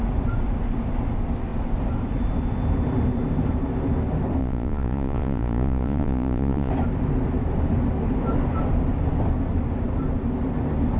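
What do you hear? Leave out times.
JR West 223 series 2000-subseries electric multiple unit running steadily: a continuous low rumble of wheels on rail, with a few sharp knocks from the track.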